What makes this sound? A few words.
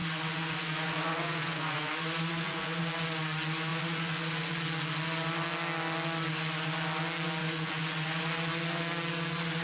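drone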